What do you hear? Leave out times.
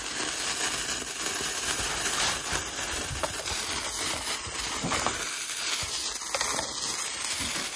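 A cake sparkler fizzing steadily, with small crackles.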